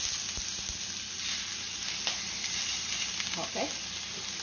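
Marinated pork loin searing in hot olive oil in a cast-iron pan: a steady frying sizzle just after the meat is laid in.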